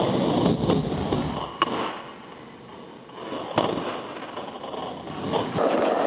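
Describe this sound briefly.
Skateboard wheels rolling on concrete pavement.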